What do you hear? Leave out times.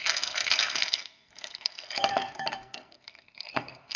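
Ice cubes tipped from a glass measuring cup into a tall drinking glass: scattered sharp clinks while the glass rings on.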